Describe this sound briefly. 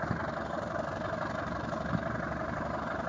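Diesel locomotive engine running as the locomotive approaches at low speed, growing slowly louder.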